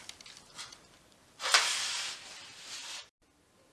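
Sandpaper rubbed by hand along painted steel bed rails: light scratchy strokes, then a loud, longer rasping stroke of about a second and a half past the middle. The sound stops abruptly a little after three seconds in.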